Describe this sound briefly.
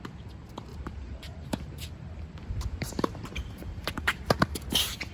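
Tennis rally on a hard court: racket strikes and ball bounces in an irregular series of sharp pops.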